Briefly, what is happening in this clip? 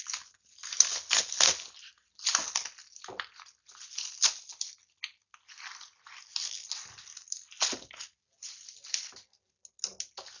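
Black plastic packaging wrap being torn and peeled off a smartphone box by hand: irregular crinkling and crackling throughout, with a few sharper rips.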